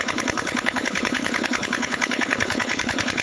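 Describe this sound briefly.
Petter PH1 single-cylinder air-cooled diesel stationary engine running steadily, with a rapid, even firing beat.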